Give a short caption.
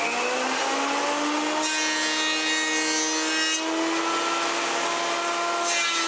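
A handheld electric power tool starts up.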